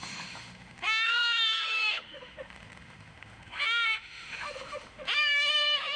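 Goats bleating: three calls, a long one about half a second in, a short one near the middle, and another long one near the end.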